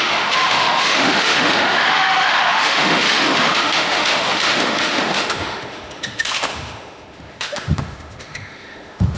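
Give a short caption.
Badminton arena crowd chattering.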